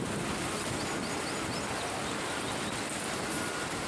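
Wind buffeting the camera microphone outdoors, a steady rushing noise with no distinct events.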